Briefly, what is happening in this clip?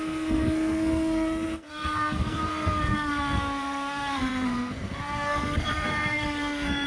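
Handheld electric plunge router running at high speed, its bit cutting into wood; the whine sags and recovers in pitch as the cut loads it.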